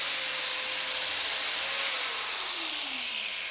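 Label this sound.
angle grinder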